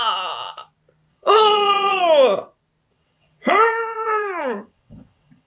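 A woman's voice giving three long wordless cries, each about a second long and sliding down in pitch at the end, with short gaps between them.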